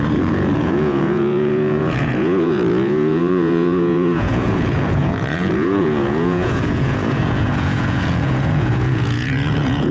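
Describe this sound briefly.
Motocross dirt bike engine revving hard while being ridden, its pitch climbing and dropping back over and over as the throttle is opened and chopped.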